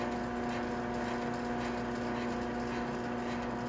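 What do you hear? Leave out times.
Chamberlain 1/2 HP garage door opener motor running with a steady hum and regular clicking, which the owner puts down to worn bearings; the unit is also starting to vibrate.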